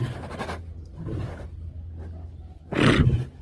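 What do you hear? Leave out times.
Tiger sniffing at a toy mouse through wire fencing: a series of short breathy sniffs and exhalations.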